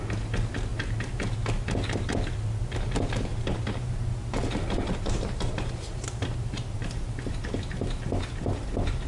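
Paintbrush dabbing acrylic paint onto a canvas: a series of soft taps, scattered at first, then coming quicker and more evenly, about three a second, near the end.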